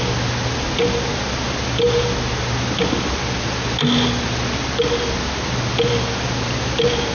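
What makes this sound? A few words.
clock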